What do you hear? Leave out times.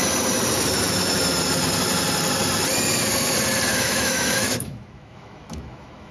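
Cordless 18V drill with a spot weld cutter boring out a spot weld in a rusted steel truck-bed crossmember.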